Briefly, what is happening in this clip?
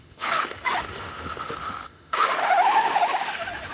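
Electric RC monster truck driving on gravel: the motor whines in throttle bursts, starting and stopping suddenly. After a short pause it runs on hard with the pitch wavering, tyres scrabbling over loose stones.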